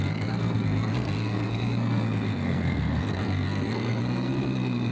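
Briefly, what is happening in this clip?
Twin-turbocharged Ferrari F12's V12 engine running warm, its revs swelling up and down a few times.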